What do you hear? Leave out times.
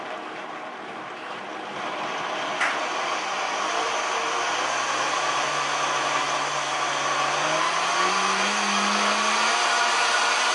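Vitamix blender starting suddenly and running loud, blending soaked walnuts, hemp seeds and sea moss in hot tea. Its motor pitch steps up several times as the speed dial is turned higher.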